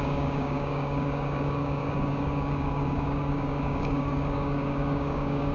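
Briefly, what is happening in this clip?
Air compressor running steadily, its electric motor and compressor giving a constant-pitched hum.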